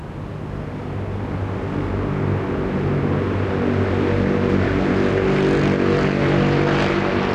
City Terrace Night 2
Night in Athens from a terrace. This is the stereo version of a DMS recording.
night, bus, field-recording, traffic, ambience